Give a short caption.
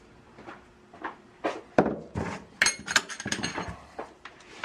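A run of knocks and clinks as tools and a metal drip pan are handled and set down on a workbench.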